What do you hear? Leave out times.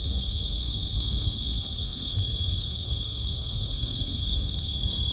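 Meadow insect chorus in late summer: several singing insects trilling steadily in high, pulsing layers.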